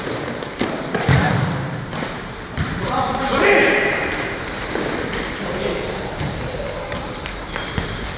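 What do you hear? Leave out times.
Futsal match in an echoing sports hall.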